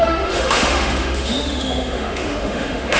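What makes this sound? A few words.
badminton racket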